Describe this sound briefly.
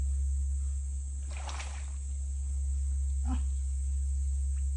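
Water sloshing and splashing a few times as a person wades and works his hands in a shallow muddy stream, over a steady low rumble and a thin, steady high-pitched whine.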